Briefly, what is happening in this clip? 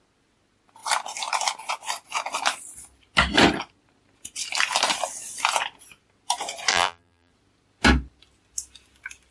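Plastic and metal parts of a DeLonghi ESAM Magnifica coffee machine being handled and fitted back together: scattered clicks, knocks and short scraping sounds, with a few louder knocks.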